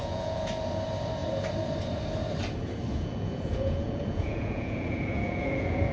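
CAF Urbos 3 tram running along street track, heard from inside the driver's cab: a steady low rumble with a whine. The whine stops about two and a half seconds in, and a higher whine comes in about four and a half seconds in, slowly falling.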